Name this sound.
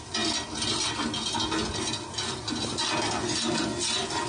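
spatula scraping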